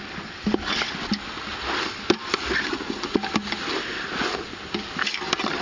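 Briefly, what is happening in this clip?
Long metal ladle stirring and scraping in a large aluminium stockpot of frying aromatics and oxtail, with frequent knocks against the pot over a sizzle.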